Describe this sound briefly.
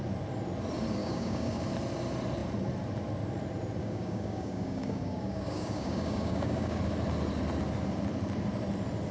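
A transit bus's Caterpillar C13 ACERT inline-six diesel engine running under way, heard from inside the bus as a steady hum, with a high whine that rises and falls in pitch a couple of times.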